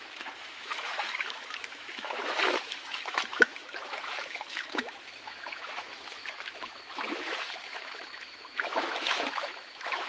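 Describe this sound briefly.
Shallow stream water running and trickling over rocks, broken by irregular splashes as bare feet wade through it.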